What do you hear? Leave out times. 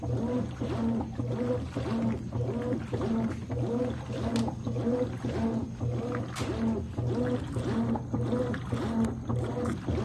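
A few faint clicks.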